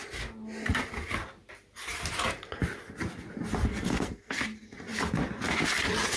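Cardboard box flaps and paper sheets being handled: irregular rustling, scraping and light knocks, with a sharper knock about half a second in and busier rustling in the second half.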